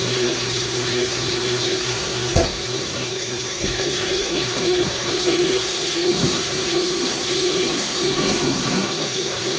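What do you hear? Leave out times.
KitchenAid multicooker's stir tower motor running with a steady hum as its paddle stirs food in the cooking pot.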